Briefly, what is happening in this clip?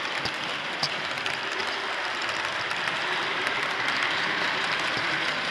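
Steady rolling rattle and hiss of a model railway tender's wheels running along the track, heard from a mini camera riding on the tender.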